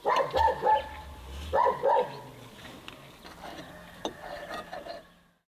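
A dog barking in two short runs of two or three barks, about a second apart.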